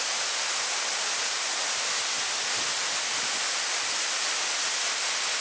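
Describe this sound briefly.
Rushing mountain water: a steady, even hiss with no breaks.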